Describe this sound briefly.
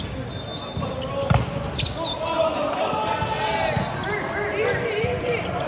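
Volleyball being served and hit during a rally, sharp ball impacts in a large echoing gym.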